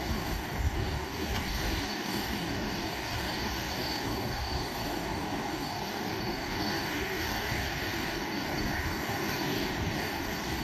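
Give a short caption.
Steady noise of jet airliners on the airport ramp and taxiway, with a thin high whine that comes and goes.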